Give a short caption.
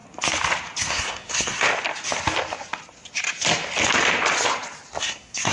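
Pages of a textbook being turned by hand: several rustles, one after another.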